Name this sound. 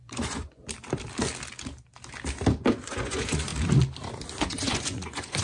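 plastic bag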